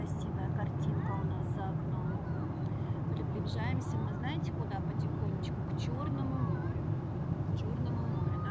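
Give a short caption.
Steady low drone of a Boeing airliner's cabin in flight, engine and airflow noise, with faint chatter of other passengers and a few small clicks.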